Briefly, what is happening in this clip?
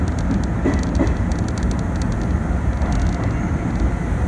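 Izuhakone Railway 3000 series electric train running, heard from inside behind the driver's cab: a steady rumble of wheels on rail.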